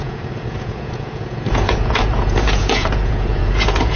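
A few short, sharp clicks and knocks of small electrical parts and a plastic plug being handled on a bench, the last one as a three-pin plug is pushed into a power strip. A steady low hum comes in about two seconds in.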